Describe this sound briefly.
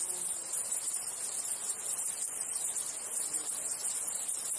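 Chorus of stridulating insects: a steady, dense, high-pitched chirring made of very fast pulses.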